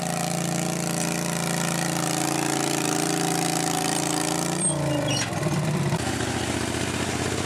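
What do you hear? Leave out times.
Garden pulling tractor engine running steadily at high revs under load as it drags a weight sled.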